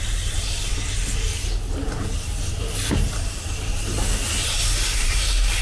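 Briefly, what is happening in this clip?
Water hissing and trickling out of a loosened radiator valve union as the radiator drains, with a towel rubbing against the fitting.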